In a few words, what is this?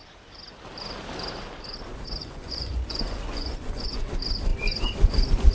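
cricket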